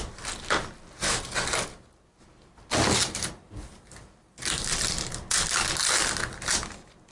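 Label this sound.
plastic wrapper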